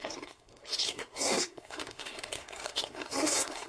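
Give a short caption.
Close-up eating sounds: steady chewing with small clicks of chopsticks and spoon, broken by several loud slurps as noodles and spoonfuls of soup are sucked in.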